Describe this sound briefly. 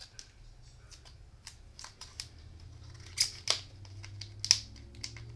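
Scattered small clicks and light rustles of cardstock and foam tape being handled, as double-stacked foam tape squares are pressed onto the back of a paper bow, over a steady low hum.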